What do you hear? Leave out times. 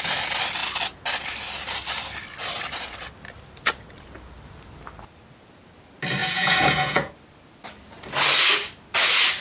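Sandpaper rubbing back and forth on a steel bayonet scabbard by hand.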